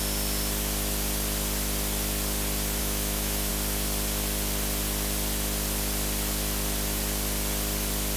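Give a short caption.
Steady electrical hum and hiss with no other sound: a low mains-type hum with its overtones under a constant background hiss, unchanging throughout.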